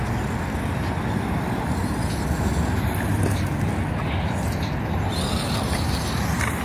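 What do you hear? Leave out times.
Steady low rumble of distant road traffic outdoors, even throughout.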